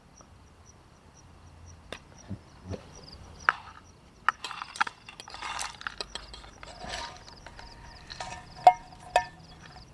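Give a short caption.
A metal spoon scraping and clinking in small camping cook pans as food is scooped and moved from pan to pan.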